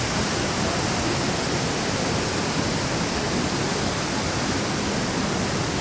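Steady rushing noise of a large jungle waterfall, constant throughout.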